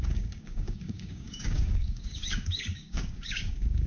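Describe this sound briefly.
Small birds feeding from stainless steel trays: brown-eared bulbuls and Eurasian tree sparrows pecking and tapping at seeds on the metal, with wings flapping as sparrows fly in and out.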